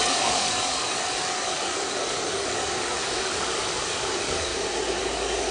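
Hand-held hair dryer blowing steadily, a constant rush of air with a faint whine.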